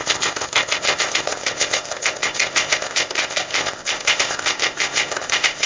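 Smith Corona Silent-Super manual portable typewriter being typed on at a quick, even pace, about seven or eight key strikes a second. The typing stops just before the end.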